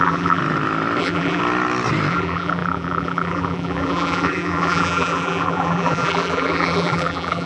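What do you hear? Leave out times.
Several motocross bikes revving hard and passing one after another, engine pitch climbing and dropping with throttle, over a steady high engine note from bikes farther around the track.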